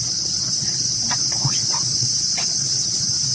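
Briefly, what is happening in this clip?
Steady high-pitched chorus of insects chirring, with a few faint clicks and rustles.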